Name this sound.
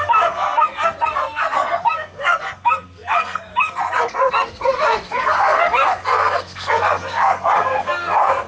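dog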